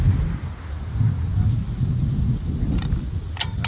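A low, irregular rumble, then two sharp metallic clicks near the end as the bolt of the suppressed sniper rifle is handled.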